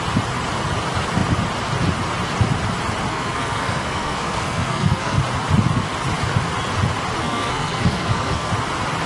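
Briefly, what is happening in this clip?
Wind buffeting a camcorder microphone: a low, uneven rumble over a steady hiss.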